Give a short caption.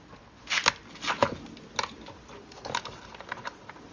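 Irregular sharp plastic clicks and rattles as a BMW E39's door window switch block is handled, its wiring connectors plugged in and the block fitted back into the door trim.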